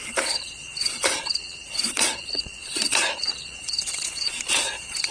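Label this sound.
cricket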